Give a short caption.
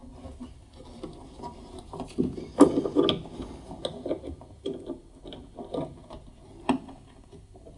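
Handling noise inside an opened tumble dryer: plastic wiring connectors and cable clips clicking and knocking as the heater wiring is unplugged and worked free.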